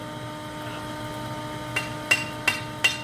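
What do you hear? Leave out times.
Hand hammer striking red-hot 5160 high-carbon spring steel bar stock on an anvil.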